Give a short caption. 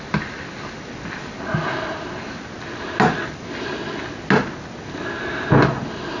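Black plastic spoon stirring ground beef and barbecue sauce in a white nonstick frying pan: soft scraping and shuffling of the meat, broken by about five sharp, irregular knocks of the spoon against the pan.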